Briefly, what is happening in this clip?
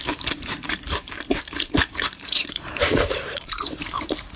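Close-miked chewing of kimchi stew with tofu and ramen noodles.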